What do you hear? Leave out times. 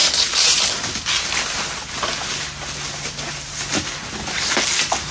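Plastic bags and paper packaging rustling and crinkling in irregular bursts as clothing is pulled out and handled.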